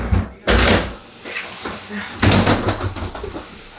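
Hotel room door clunking twice as it is opened: two sharp knocks with a low thud, about a second in and again about two and a half seconds in.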